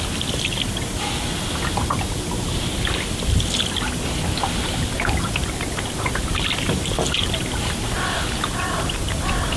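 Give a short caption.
Cedar strip canoe being paddled on calm water: soft paddle strokes with scattered small drips and light knocks.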